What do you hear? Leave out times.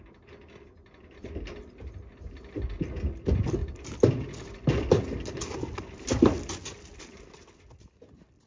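A horse's hooves clomping and scrambling on the floor of a metal stock trailer as it is loaded, with the trailer's panels rattling.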